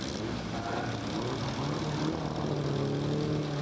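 Vintage racing car's engine running hard as it drives past on a hillclimb course. Its pitch climbs about halfway through, then holds steady as the car accelerates.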